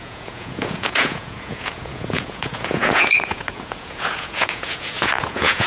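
Parts being handled and fitted by hand: irregular clicks, taps and short rustles, with a brief squeak about three seconds in.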